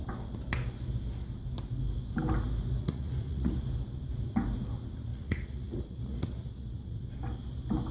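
Pieces of dark chocolate broken off a bar and dropped one by one into milk and cream in a steel saucepan: faint, sharp snaps about once a second.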